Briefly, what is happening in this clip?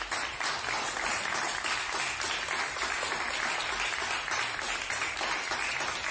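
A group of people applauding, dense steady clapping.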